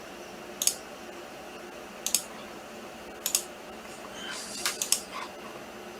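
Computer mouse clicking about six times, singly and in quick pairs a second or so apart, over faint room hiss.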